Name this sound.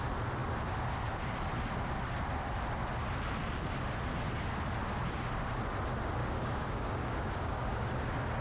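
wind noise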